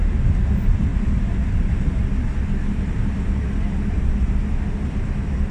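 Tram running along its track, heard from on board: a steady low rumble with a faint steady hum.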